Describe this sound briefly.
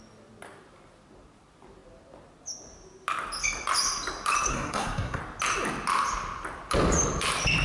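Table tennis ball being hit.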